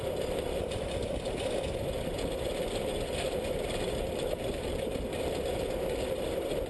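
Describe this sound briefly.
Steam locomotive S 33-037 under way, heard from a camera fixed to its side: a loud, steady rush of running noise and air, with no distinct beat.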